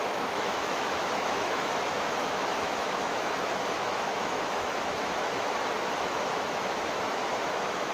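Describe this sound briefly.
Torrential rain falling without a break, an even, steady hiss.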